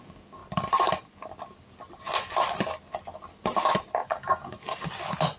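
A hand squeezing and tossing sliced okra and onion with flour and spices in a steel bowl, a crackly, squelching rustle in four short bouts. This is the dry mix for okra pakoda, worked before any water is sprinkled in.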